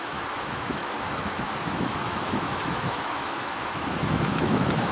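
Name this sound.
wind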